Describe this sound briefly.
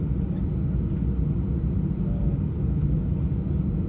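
Steady low rumble heard inside the cabin of an Airbus A319 during taxi, its jet engines running at idle.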